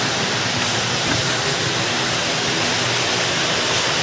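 Steady rushing noise of electric fans and air conditioning running in a shop.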